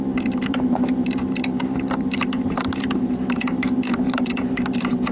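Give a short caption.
Ratchet wrench clicking rapidly and unevenly as it backs out a 10 mm bolt.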